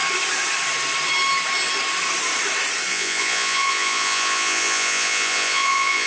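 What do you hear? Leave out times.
CNC router spindle carving a relief pattern into a wooden panel: a steady high-pitched whine with hissing cutting noise.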